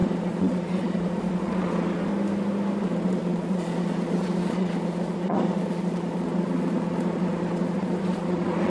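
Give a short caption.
Pool balls clacking during play, heard as sharp knocks.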